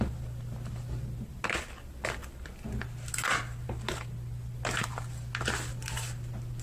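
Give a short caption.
Rigid clear plastic container cracking and crunching under a sneaker sole on a hard floor.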